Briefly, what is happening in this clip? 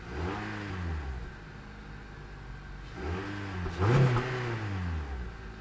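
Exhaust of a 2016 Nissan Rogue's 2.5-litre four-cylinder idling and blipped in several quick revs, each rising and falling straight back to idle.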